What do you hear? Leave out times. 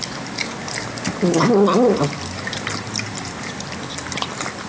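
Tonkinese kitten eating wet food from a bowl, giving short, human-sounding vocal noises as it eats.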